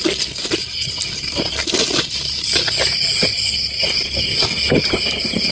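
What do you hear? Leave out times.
Steady high chirring of an insect chorus, with intermittent crinkling of plastic bags being filled by hand and a few sharper clicks and knocks.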